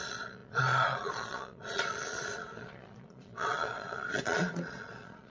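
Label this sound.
human breathing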